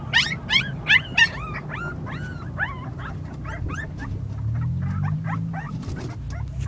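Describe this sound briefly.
Young husky puppies squealing and whimpering in many short, high-pitched cries that fall in pitch, in two busy spells.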